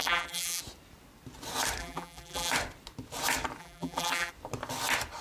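Kitchen knife slicing a carrot into thin quarter-rounds on a bamboo cutting board: six sharp knocks of the blade on the wood, a little under a second apart.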